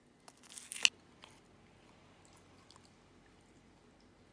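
Metal spoon breaking into a crisp baked puff-pastry crust: a few short crackles and a sharp click about a second in.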